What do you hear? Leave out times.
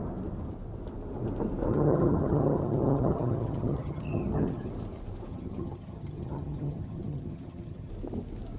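Thunder rumbling from a storm cloud.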